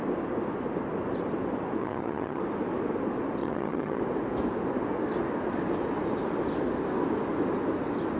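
Steady hum of distant city traffic heard from a hilltop, even throughout, with a few faint high chirps.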